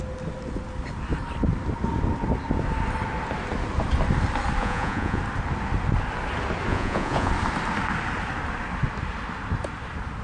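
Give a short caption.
Wheelchair rolling along a concrete sidewalk: a steady low rumble from the wheels with scattered sharp clicks and knocks.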